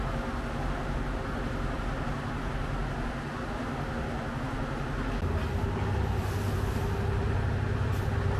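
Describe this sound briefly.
Steady rumbling background din.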